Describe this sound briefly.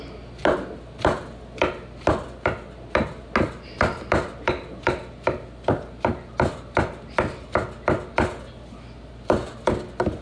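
Kitchen knife chopping mushrooms on a wooden cutting board.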